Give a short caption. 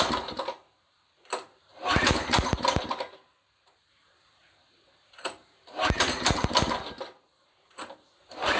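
New 200 cc single-cylinder four-stroke engine of the Honda GX200 type being pull-started again and again on its first start, with the choke closed.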